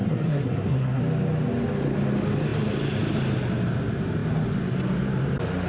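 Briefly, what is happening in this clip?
Mini bike engine running on track, its pitch rising and falling as the rider works the throttle.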